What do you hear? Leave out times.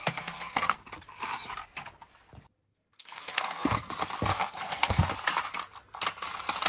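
Toy RC stunt car's small electric motors whirring in short stop-start bursts as it drives, spins and flips over a hard stone floor, with its plastic body and wheels knocking and clattering now and then.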